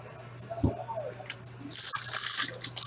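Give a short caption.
A trading-card pack's wrapper being torn open by hand.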